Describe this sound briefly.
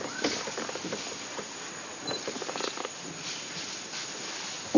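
Amazon rainforest insect chorus: a steady, high-pitched drone. It is broken by a handful of short, sharp knocks or snaps.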